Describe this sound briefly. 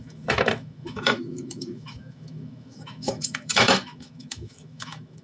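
Fingers handling a strip of double-sided tape: small clicks, scratches and taps as the backing paper is picked at and peeled.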